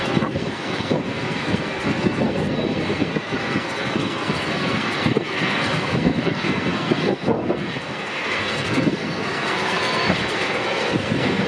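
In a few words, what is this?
aircraft engine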